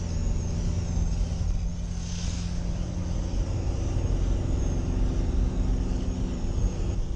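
Fiat Ducato camper van being driven fast, heard from inside the cab: a steady engine drone with road and wind noise. The engine note shifts a little higher about halfway through, and a short hiss comes and goes about two and a half seconds in.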